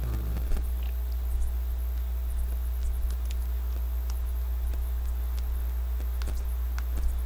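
A steady low electrical hum on the microphone, with a few faint clicks scattered through and a brief low murmur just under a second in.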